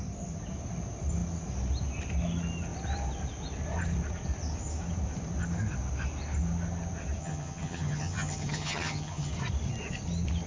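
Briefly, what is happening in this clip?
Dogs barking faintly over a low steady rumble.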